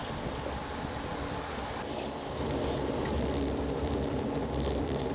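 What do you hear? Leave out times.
Wind buffeting a bike-mounted action camera's microphone at about 40 km/h, mixed with the whir of road-bike tyres on asphalt in a bunch of riders.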